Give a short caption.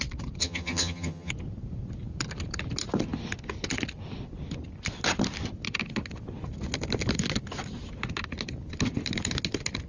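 Precision screwdriver and fingers clicking and scratching on the tiny screws and metal cover plates over a Samsung Galaxy Z Fold 3's hinge, as the plates are unscrewed and lifted off. The clicks and scrapes are short and irregular.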